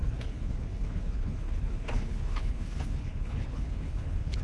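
Steady low rumble of an airliner cabin at the gate, with a few light clicks and knocks, several of them between about two and three seconds in.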